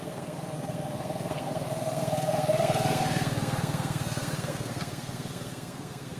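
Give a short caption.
Motor vehicles passing on a nearby road.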